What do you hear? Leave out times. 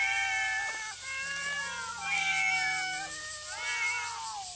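Several cats meowing at once, with long overlapping meows that slide up and down in pitch: a crowd of hungry cats calling for food.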